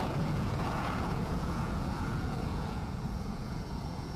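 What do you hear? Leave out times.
F-16 fighter jet engine whining as the jet taxis past, fading away.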